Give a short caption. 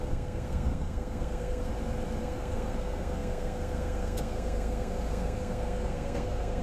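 Cabin noise on the upper deck of a Volvo B5LH hybrid double-decker bus under way.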